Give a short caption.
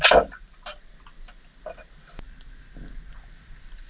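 Underwater in a swimming pool.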